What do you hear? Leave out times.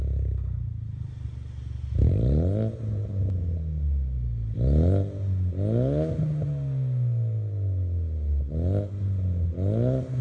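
Ford Mustang's 2.3 EcoBoost turbocharged four-cylinder starting up through an aftermarket turboback exhaust with quad tips. It settles briefly.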